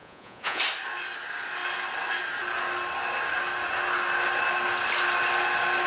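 Vertical slow juicer starting with a click about a second in, then its motor running with a steady hum of several fixed tones. The hum grows slightly louder as orange halves are pressed through it to make fresh-squeezed juice.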